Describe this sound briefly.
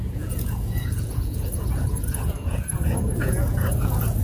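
A husky and a red short-coated dog play-wrestling, with dog vocalizations during the tussle.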